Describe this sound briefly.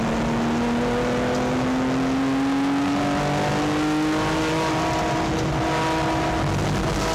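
BMW E46 320i's straight-six race engine heard onboard, loud.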